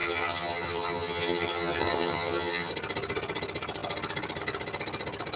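Axminster Trade EX-16 scroll saw running, its blade stroking up and down in a fast, even buzz as it cuts slowly through a thick wooden block.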